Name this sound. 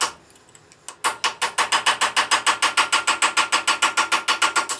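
air hammer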